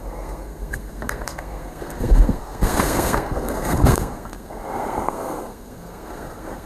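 Handling noise: two sharp clicks, a low thump, then rustling scrapes, as the camera and objects on the fabric are moved about.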